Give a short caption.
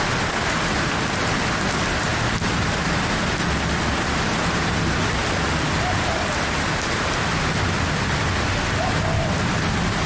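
Steady rain falling, an even continuous hiss, with a few faint short chirps now and then.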